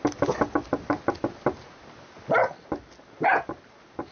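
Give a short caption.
8-week-old Rottweiler puppies play-fighting: a quick run of small scuffling sounds as they wrestle.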